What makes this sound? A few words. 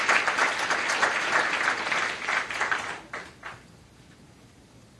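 applause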